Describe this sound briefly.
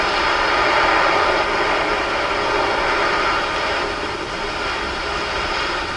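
Water gushing from an outfall pipe and spilling into the canal.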